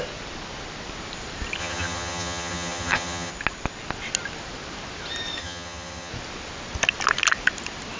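Muffled sound from a waterproof-housed action camera moving underwater and up to the water's surface: a low steady hiss with a few sharp clicks and knocks, then a quick cluster of clicks and crackles near the end.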